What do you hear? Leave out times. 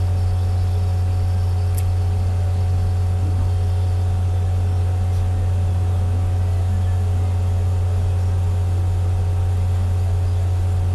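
Steady low electrical hum in the recording.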